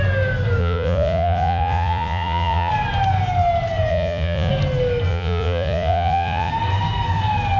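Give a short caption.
Police-car siren sounding a wail, four slow cycles of a quick rise and a long fall.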